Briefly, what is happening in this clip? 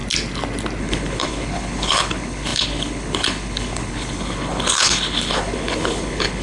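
Close-miked chewing and biting of tandoori chicken and curry eaten by hand, with irregular sharp mouth clicks.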